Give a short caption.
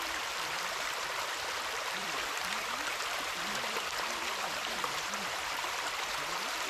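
Small forest river flowing: a steady rush of water.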